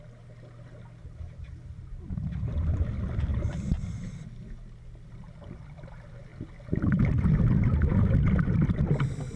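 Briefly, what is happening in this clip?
Scuba regulator exhalations underwater.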